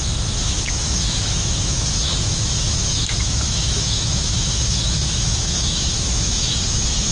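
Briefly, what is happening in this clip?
A steady high-pitched insect chorus over a low rumble.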